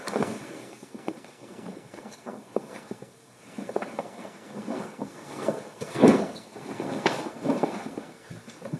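A large fabric Warrior hockey equipment bag being lifted and handled: rustling of the bag's fabric with scattered knocks and taps, the loudest about six seconds in.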